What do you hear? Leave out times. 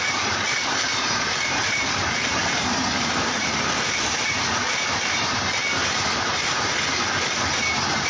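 LHB passenger coaches of an express train passing close at high speed.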